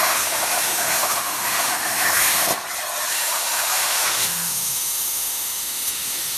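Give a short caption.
CNC plasma cutter torch cutting steel plate.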